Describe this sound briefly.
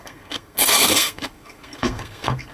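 A person slurping Nongshim Neoguri ramen noodles.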